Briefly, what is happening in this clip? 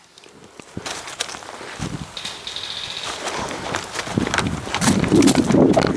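Airsoft guns firing in woodland.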